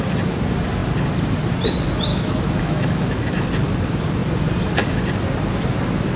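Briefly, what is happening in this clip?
Forest ambience: a steady low hum of background noise.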